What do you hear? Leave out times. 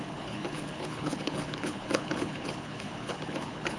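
Small clicks and light metal taps as a screwdriver turns the screw holding the cam onto a cam lock.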